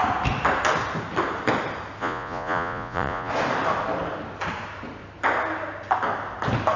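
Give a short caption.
Table tennis ball being hit back and forth in a rally, a quick irregular run of sharp clicks as the celluloid-plastic ball strikes bats and the table, each with a short echo.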